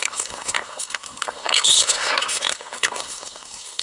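Handling and movement noise: scattered light clicks and taps, with a brief rustle about one and a half seconds in.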